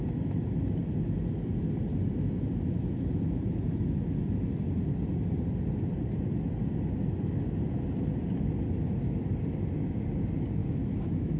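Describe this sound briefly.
Steady cabin noise of an Airbus A320 airliner on approach, heard from inside the cabin: a deep, even rumble of engines and airflow with a faint steady hum.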